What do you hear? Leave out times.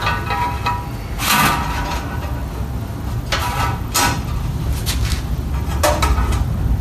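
Handling noises from fitting a new blade on a DoAll vertical bandsaw: scattered clicks and knocks as the blade and parts are worked by hand.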